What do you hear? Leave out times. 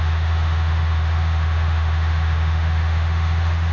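Fendt Favorit 818 tractor's six-cylinder diesel engine running steadily under load while pulling a Väderstad Rapid A600S seed drill, growing slightly louder as it comes closer.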